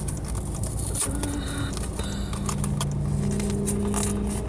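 Small hard pieces clinking and packaging rustling as blind-box figures are dug out by hand, with one sharp click about a second in, over a low steady hum.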